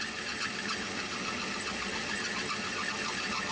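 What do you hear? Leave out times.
Myford ML7 lathe running with a boring tool cutting inside the bore of a steel barrel weight: a steady mechanical noise with a constant high whine.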